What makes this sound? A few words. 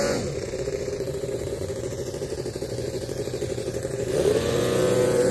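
model engine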